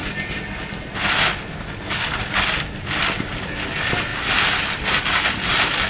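Thin plastic shopping bag crinkling in several short bursts and one longer stretch as a cat noses and paws at it and the apples in it.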